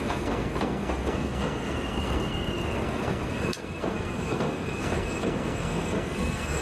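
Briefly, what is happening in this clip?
New York City Subway R160A train running along the elevated track: a steady rumble with the clickety-clack of wheels over rail joints and a high steady whine.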